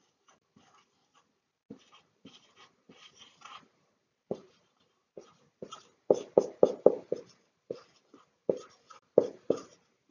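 Whiteboard marker drawn across a whiteboard in short, separate strokes. It is sparse at first while circles are drawn, then comes in a quick run of strokes from about five and a half seconds in as letters are written.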